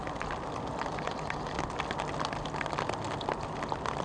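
Heavy rain hammering down on a fishing umbrella canopy: a steady hiss with many sharp, irregular drop hits close by.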